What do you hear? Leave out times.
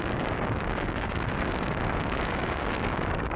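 Steady, loud wind rushing over the microphone of a camera on a paraglider in flight.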